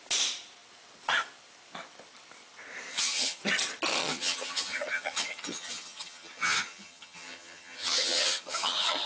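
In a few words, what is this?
plastic spoon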